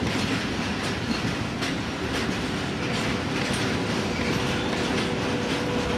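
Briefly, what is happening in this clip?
Freight train of coal hopper wagons rolling past, wheels clicking over the rail joints under a steady rumble.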